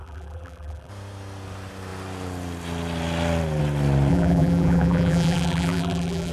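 Ford F-150's twin-turbo EcoBoost V6 running hard while the truck spins donuts in snow, its wheels throwing up spray. The engine note grows louder as the truck swings closest about halfway through, dipping in pitch there, then fades and rises again as it pulls away.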